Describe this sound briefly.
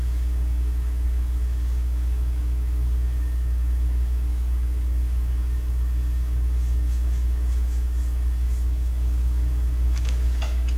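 Steady low electrical hum, mains hum in the recording chain.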